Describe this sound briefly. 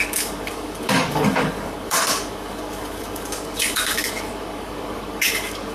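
Eggs being cracked on the rim of a stainless steel Thermomix bowl and broken open: a series of sharp taps and clicks of shell against metal.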